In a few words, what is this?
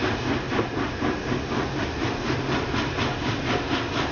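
steam locomotive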